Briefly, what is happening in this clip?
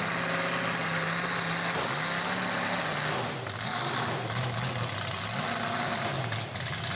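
Mud truck engines revving hard through a mud hole, the pitch rising and falling as the tires spin.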